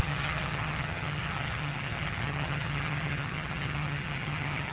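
Motorbike engines running and water rushing and splashing as the bikes ride through floodwater on the road, a steady noisy wash with a low engine rumble underneath.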